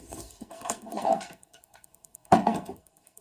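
Rummaging and handling noises off camera, then a sharp knock just before two and a half seconds in that dies away quickly, as a second power bank is searched for and picked up.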